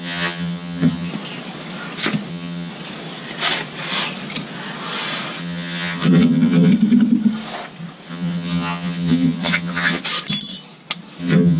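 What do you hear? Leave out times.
Hand tools on the truck's front suspension: a wrench clinking and scraping against rusty metal as a link bolt is worked.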